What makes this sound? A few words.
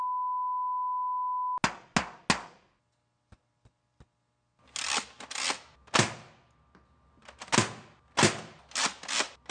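toy blaster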